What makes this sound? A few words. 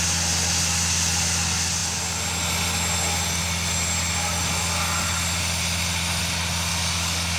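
drilling rig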